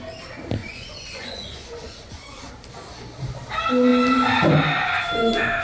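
A rooster crowing once, faintly, a single long call of about two seconds starting about three and a half seconds in.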